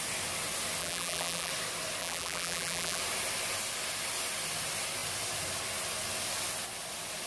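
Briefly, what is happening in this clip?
Chopped tomatoes and onions sizzling in hot oil in a pressure cooker pan, a steady loud hiss that drops out briefly a few times.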